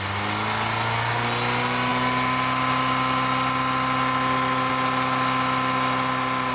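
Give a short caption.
Car driving.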